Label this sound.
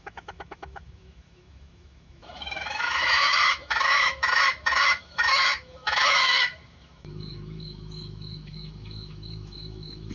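chicken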